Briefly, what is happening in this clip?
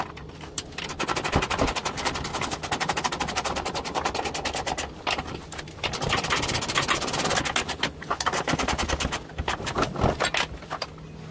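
Metal hardware clinking and tapping as a bent metal bracket and its bolts and washers are handled and fitted.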